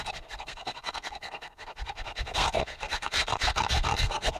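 An animal snuffling and snorting through its nose in a rapid run of short puffs, many a second, growing louder, with a strong snort about 2.4 s in.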